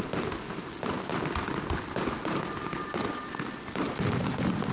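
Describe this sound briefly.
Aerial fireworks bursting.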